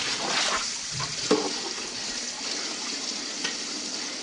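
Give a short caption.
Tap water running steadily and splashing into a bucket and basin, with a few knocks of a steel bowl and plastic basin being handled.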